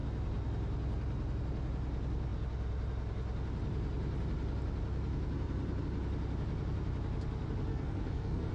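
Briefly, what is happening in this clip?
Semi truck on the road: a steady low rumble of engine and road noise that holds at an even level.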